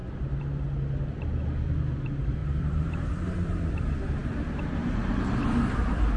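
Street traffic: a motor vehicle's engine running with a steady low hum, and traffic noise swelling from about two and a half seconds in. A faint high tick repeats about once a second.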